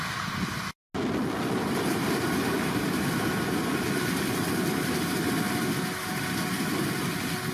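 Heavy farm machinery running during a maize silage harvest: a dense, steady engine and machine noise. It cuts out for a moment about a second in.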